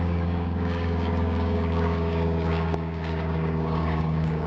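A steady motor drone holding one unchanging pitch, with a single faint click about three seconds in.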